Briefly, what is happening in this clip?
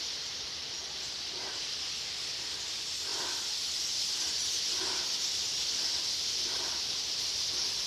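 A huge flock of small birds in flight overhead: their massed calls and wings blend into a steady high hiss.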